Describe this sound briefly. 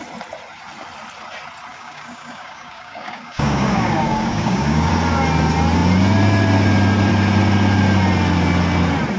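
A Tata dump truck's diesel engine runs steadily as the truck creeps around the bend.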